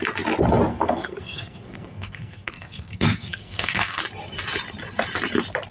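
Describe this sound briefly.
Dyed, reformed gym chalk blocks being crushed and crumbled by hand, with dense irregular crunching and crackling as the chalk snaps and its crumbs fall onto a pile of broken chalk.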